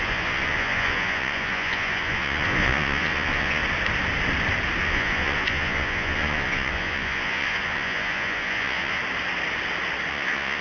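Steady wind noise on an outdoor camera microphone: an uneven low rumble under a constant hiss, with a faint tick about five and a half seconds in.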